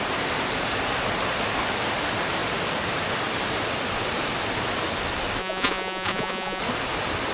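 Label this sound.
waterfall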